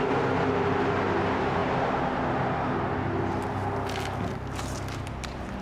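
Steady low hum of a motor vehicle's engine, slowly fading away, with a few faint scuffs about four seconds in.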